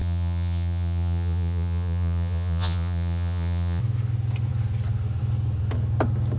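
Pickup truck engine running with a steady low drone. A sharp click comes about two and a half seconds in, and a few short squeaks follow near the end.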